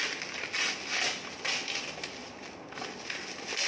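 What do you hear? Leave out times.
Christmas wrapping paper being torn open and crinkled by hand: several quick rips and rustles.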